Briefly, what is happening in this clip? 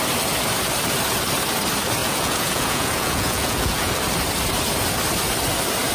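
Heavy downpour.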